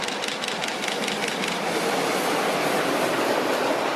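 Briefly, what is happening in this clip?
Steam locomotive working hard as it approaches and passes.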